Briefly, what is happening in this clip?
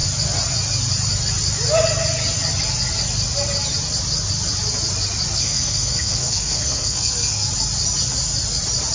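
Steady chorus of forest insects: a continuous high-pitched buzz with a fine, rapid pulse, over a low steady rumble.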